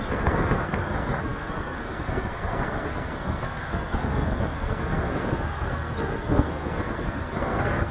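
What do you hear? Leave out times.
Gusty wind buffeting the microphone, with the faint whine of a small RC model airplane's motor rising and falling in pitch as the plane flies past.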